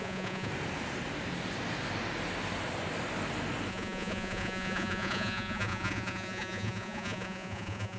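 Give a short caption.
Sydney double-deck electric suburban train passing close by: wheels on rail with a low steady hum.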